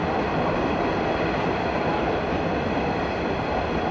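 Empty grain hopper wagons rolling past on steel rails: a steady rumbling rush of wheels on track.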